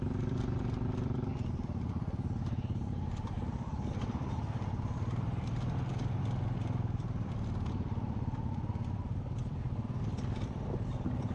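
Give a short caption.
ATV engine running while being ridden off-road, its pitch shifting up and down with the throttle, with scattered knocks and clatter from the rough ground.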